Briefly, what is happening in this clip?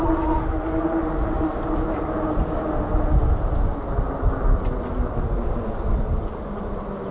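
Electric bike's drive motor whining steadily under power.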